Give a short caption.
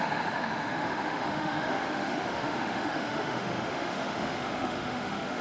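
Diesel multiple unit passenger train running past with its engine droning steadily.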